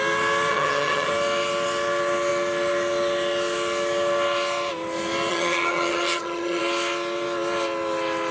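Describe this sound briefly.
Steam locomotive whistles blowing long, nearly continuous blasts of several tones at once, broken by short gaps with slight pitch bends.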